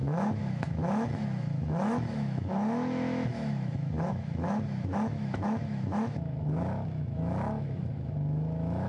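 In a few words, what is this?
car engine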